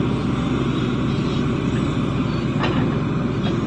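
Shantui ME210 excavator's diesel engine running steadily under load while the bucket digs into wet mud, with two faint short knocks about three seconds in.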